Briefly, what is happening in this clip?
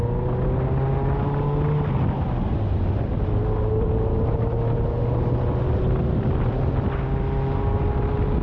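Off-road buggy engine running under way on a dirt trail. Its note climbs slowly in pitch a few times as it accelerates, over a steady rumble of wind and road noise.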